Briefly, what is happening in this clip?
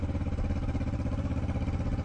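Motorcycle engine running steadily at low speed along a dirt trail, with a few faint clicks along the way.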